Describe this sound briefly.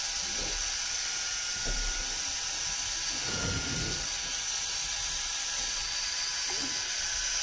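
Electric fishing reel running, a steady high whir with hiss as its spool turns.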